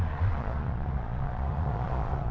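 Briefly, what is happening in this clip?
Steady low rumble of an electric scooter ride on a handlebar-mounted microphone, with a car passing close by.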